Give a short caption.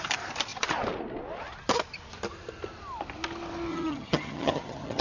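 Skateboard wheels rolling on concrete, with several sharp clacks of tail pops and landings and a board grinding along a metal handrail.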